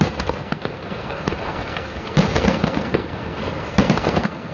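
Fireworks display: a rapid series of aerial shell bursts and launch bangs, irregularly spaced, the loudest about two and a half seconds in and again near the end.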